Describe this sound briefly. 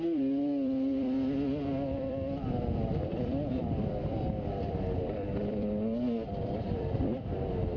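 The single-cylinder two-stroke engine of a 1989 Honda CR250R motocross bike, racing on a dirt track and heard close up from the bike. It revs up and drops back again and again as the throttle is opened and shut.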